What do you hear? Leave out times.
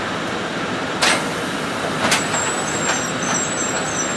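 Steady engine and road noise of a route bus heard from inside.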